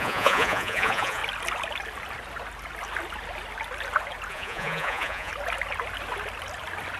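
Shallow stream running and rippling over stones, with water stirring and splashing from hands holding a brown trout in the current; the splashing is livelier in the first second or two.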